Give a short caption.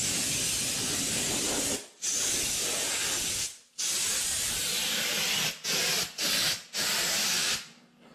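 Compressed-air blow gun hissing in blasts.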